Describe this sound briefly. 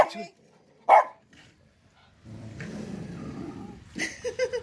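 Dogs barking in play.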